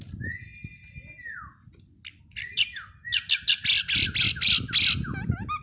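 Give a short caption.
Oriental magpie-robin (kacer) singing.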